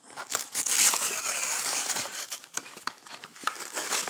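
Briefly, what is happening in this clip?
Brown paper shipping envelope being crinkled and pulled open by hand, the paper rustling and tearing in loud, irregular bursts.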